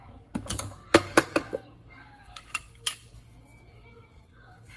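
Sharp clinks and clatter of a stainless steel pour-over dripper and glass carafe being handled: a quick run of hard knocks about half a second to two seconds in, then a couple more near three seconds.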